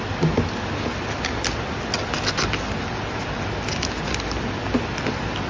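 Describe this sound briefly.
Clear plastic binder sleeves crinkling and photocards clicking and sliding as they are handled and tucked into the pockets, in many short irregular crackles over a steady background hiss.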